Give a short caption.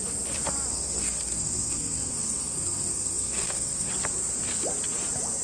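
Steady, high-pitched chorus of insects buzzing without a break, with scattered faint clicks and ticks.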